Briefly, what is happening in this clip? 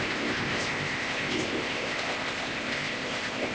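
Several Märklin model trains running on the layout.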